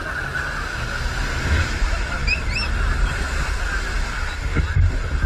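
Suzuki Samurai 4x4's engine running under load as it ploughs through a deep mud pool, with muddy water sloshing and splashing around the wheels. A sharp thud about five seconds in.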